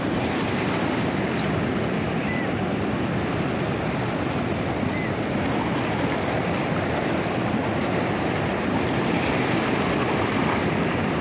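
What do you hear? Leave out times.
Sea surf washing and breaking over shoreline rocks, a steady rush of water.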